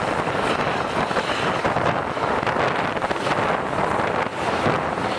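Steady wind rushing over the microphone held out of a moving train's coach window, mixed with the train's running noise on the track.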